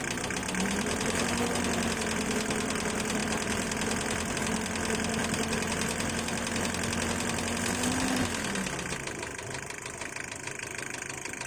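Mazda Bongo's four-cylinder diesel engine running with a knocking diesel clatter while air is bled from its injector pressure lines. Its pitch rises about half a second in, holds, and drops back near the end.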